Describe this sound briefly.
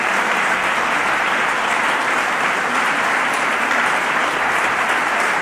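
Concert-hall audience applauding steadily after a performance.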